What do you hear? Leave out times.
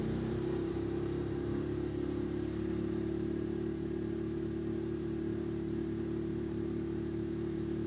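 Motorboat engine heard from on board, running steadily under way.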